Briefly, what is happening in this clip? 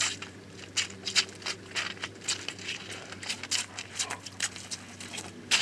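Scattered clicks, crackles and rustles on the ice as a hook is worked out of a landlocked salmon with forceps, with a German Shepherd's paws moving on the crusty ice.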